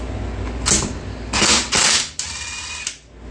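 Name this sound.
power drill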